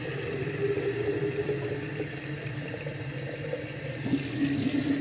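Kitchen tap running into a glass measuring jug held under it in a stainless steel sink, a steady splashing stream, with a faint hum that drops to a lower pitch about four seconds in.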